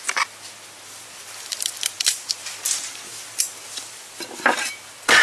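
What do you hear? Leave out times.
Food being prepared: scattered light clicks, taps and handling noises.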